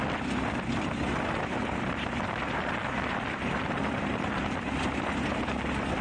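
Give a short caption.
Go-kart's small gasoline engine, fitted with a torque converter drive, running steadily under way. The engine note swells and eases a little as it drives along.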